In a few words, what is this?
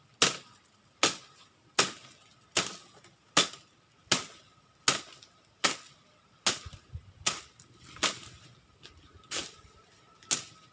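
strikes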